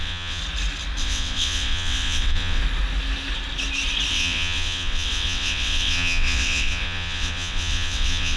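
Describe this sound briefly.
Go-kart driven hard around a track, heard from a camera mounted on the kart: a steady low rumble from the kart and its motor.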